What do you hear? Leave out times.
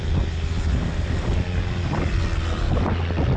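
An engine runs steadily with a low, even hum, under irregular knocks and thumps.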